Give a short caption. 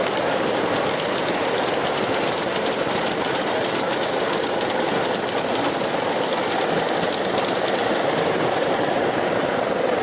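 G scale model trains rolling along the layout track, their wheels making a dense rattling and clicking over a steady background din.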